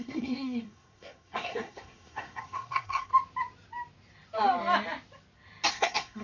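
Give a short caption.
Two women laughing and giggling in short bursts.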